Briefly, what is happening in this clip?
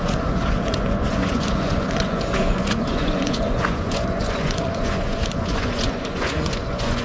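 Footsteps walking along a wet, muddy path: a run of irregular soft clicks over a steady outdoor hiss.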